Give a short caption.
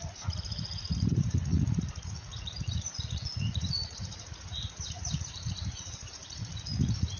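Small songbirds chirping and twittering.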